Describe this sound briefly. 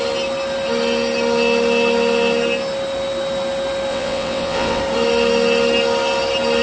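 CNC router cutting maze channels into a wooden board.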